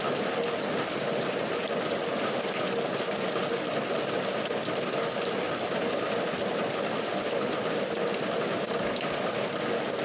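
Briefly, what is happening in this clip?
Steady rain falling on a window and the ledge outside it, many separate drops ticking through a constant hiss.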